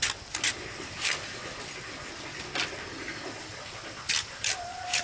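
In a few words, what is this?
knocking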